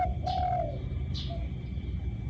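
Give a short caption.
Spotted dove cooing.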